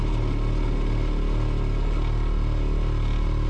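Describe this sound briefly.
Kubota KX080 excavator running hard, powering a hydraulic vibratory plate tamper that vibrates a wooden trellis post down into the soil.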